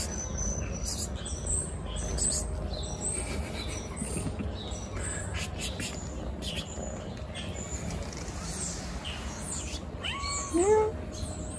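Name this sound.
cat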